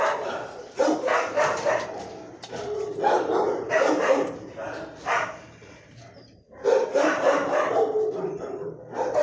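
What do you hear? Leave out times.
Dogs barking repeatedly in bouts of quick barks, with short pauses between bouts.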